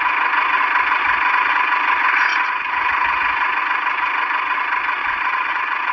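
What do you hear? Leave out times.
Small electric motor and gearbox of a homemade toy tractor whirring steadily as it pulls a plow through sand.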